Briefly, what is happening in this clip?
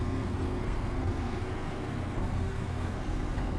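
Steady, loud low rumble of heavy engines, with a few faint held tones above it.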